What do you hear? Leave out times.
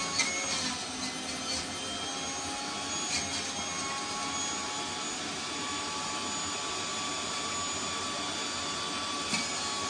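Electric juicer motor running.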